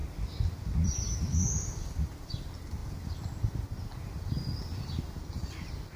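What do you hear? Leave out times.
Small birds chirping in short, high, scattered calls over a steady low rumble.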